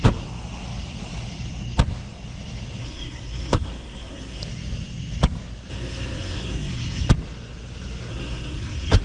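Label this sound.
firework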